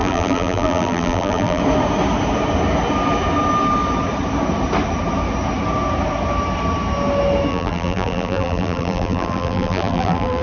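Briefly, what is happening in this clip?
Tokyo Metro 05 series train heard from inside the car: steady running rumble of wheels on rail under an electric traction-motor whine that falls slowly in pitch as the train slows.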